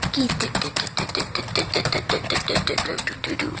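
Laptop keyboard keys being pressed rapidly, many at once, in a fast, uneven run of plastic clicks.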